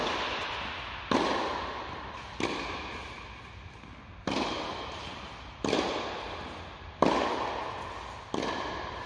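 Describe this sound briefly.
Tennis ball struck by rackets in a steady baseline rally.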